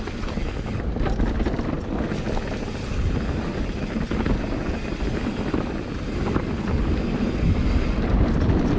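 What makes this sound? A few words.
wind noise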